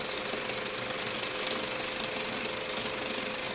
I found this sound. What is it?
Film on old projector
Recorded at the Cineteca in Madrid, Spain. Thank you!
cinema, cinematic, drama, film, movie, projector, technology